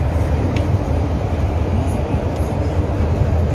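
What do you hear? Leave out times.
Interior of a low-floor electric city bus on the move: steady low rumble from the road and running gear.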